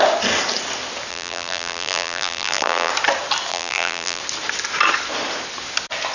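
Golden retriever puppy nosing into a rolled fleece blanket for hidden treats: scattered sniffing, fabric rustling and chewing, with a few sharp clicks, the loudest about two and a half seconds in.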